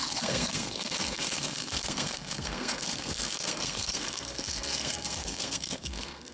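Crisp packet crinkling and rustling as hands dig through the open bag of crisps, with the crisps crackling and crunching, easing off after about six seconds; a single sharp click near the end.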